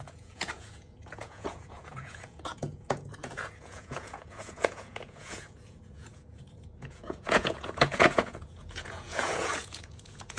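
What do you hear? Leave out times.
Cardboard packaging being opened and handled by hand: scattered taps, scrapes and paper rustles.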